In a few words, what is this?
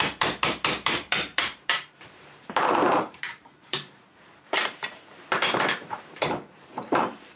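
saw and hammer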